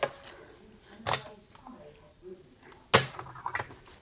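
A few soft knocks and handling sounds as fabric is laid on a tabletop ironing board and a clothes iron is picked up.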